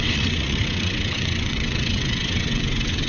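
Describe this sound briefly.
Folding bicycle rolling over concrete with a steady tyre rumble.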